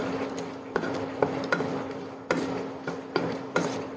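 Wooden spatula stirring cashews frying in ghee in a nonstick kadai, knocking and scraping against the pan about eight times at uneven intervals, over a faint frying sizzle and a steady low hum.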